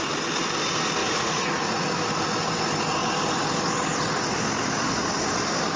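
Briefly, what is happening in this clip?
Lathe-mounted tool-post grinder facing a spinning steel flywheel: a steady grinding noise of the abrasive wheel on the metal face, over the running belt-driven grinder motor and lathe.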